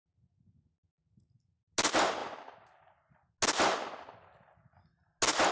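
Three shots from a Beretta 21A Bobcat .22 Long Rifle pocket pistol, fired about a second and a half to two seconds apart, each sharp crack trailing off over about a second.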